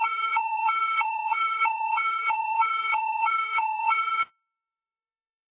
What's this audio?
Hi-Low Sound 1
Siren, Alarm, Emergency